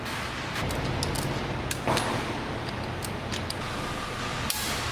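Scattered metallic clicks and knocks of hand tools, a ratchet among them, working on an engine, over steady workshop noise, with a louder knock about two seconds in.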